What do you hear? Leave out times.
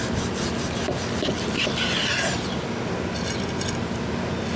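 A large kitchen knife slicing through a smoked picanha roast's seasoned crust on a wooden cutting board. There are short rasping strokes as the blade saws through the bark, and a few sharp knocks as the knife meets the board.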